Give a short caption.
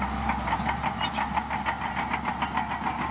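Shantui DH17C2 bulldozer's diesel engine running with a rapid, even pulsing.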